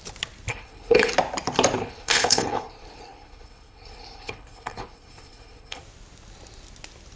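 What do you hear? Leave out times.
Metal lockpicking tools clicking and scraping in a brass Mila Evolution cylinder lock, in scattered short bursts.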